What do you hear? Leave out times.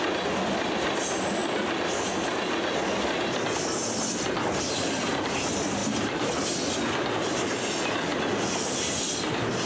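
Freight cars of a long double-stack intermodal train rolling past close by. Steel wheels make a steady rumble on the rail, with repeated sharp clacks as the wheelsets cross rail joints.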